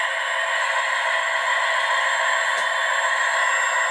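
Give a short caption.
CSX freight train cars rolling past, heard as a video played through a computer's small speakers: a steady rolling noise, thin and tinny with no bass.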